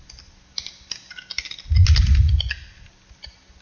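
Computer keyboard typing: irregular key clicks, with a low muffled rumble lasting under a second about halfway through.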